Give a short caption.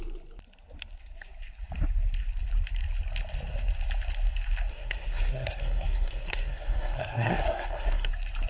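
Underwater sound at a rocky reef: a dense crackle of fine clicks over a low rumble of moving water.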